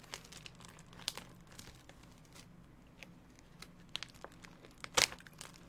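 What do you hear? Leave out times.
Scattered small clicks and crinkles of a plastic container being handled close to the microphone.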